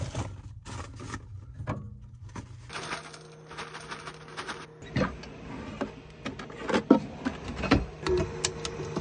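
Kitchen handling noises in a small van kitchen: a fridge being opened, a drawer pulled out, and a pan and utensils knocking and clicking on a cooktop, in irregular sharp knocks. A steady low hum comes in about three seconds in.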